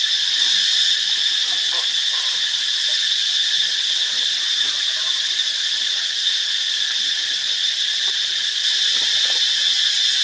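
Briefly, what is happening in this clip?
Steady, high-pitched insect chorus, a continuous buzzing drone that holds without a break.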